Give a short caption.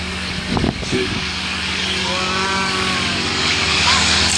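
Two Van's RV-7 light aircraft on a formation take-off, their piston engines and propellers at full power, steadily growing louder as they come closer.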